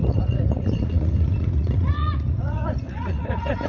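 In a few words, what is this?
human voice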